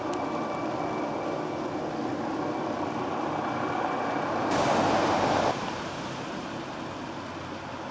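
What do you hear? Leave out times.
Police helicopter circling overhead.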